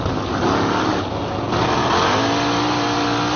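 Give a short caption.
Open-wheel dirt-track race car's engine heard from on board at racing speed. It revs up along the straights and drops back as the driver lifts for the turns, over and over as it laps.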